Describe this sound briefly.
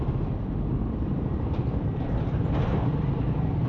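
Motorcycle engine running at low speed, a steady low rumble, with brief voices of people passing in the street now and then.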